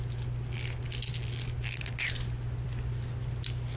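Hands fitting cork rings and tape onto a fishing rod handle: a few short, scattered scraping and clicking noises over a steady low hum.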